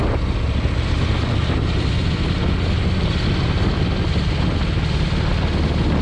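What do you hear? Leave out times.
Honda X-ADV 750's parallel-twin engine running steadily at cruising speed, with heavy wind rush on the helmet-mounted action-camera microphone.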